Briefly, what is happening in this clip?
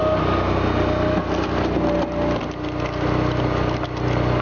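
Engine-driven firewood processor running steadily while its splitter forces log rounds through the wedge, with wood cracking and splintering as the pieces split.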